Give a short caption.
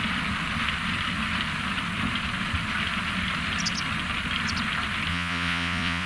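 ROPA Maus 5 sugar beet cleaner-loader working steadily: a low diesel engine drone under a continuous rattle of beets tumbling through the cleaning rollers and up the conveyor into the truck, dotted with many small knocks.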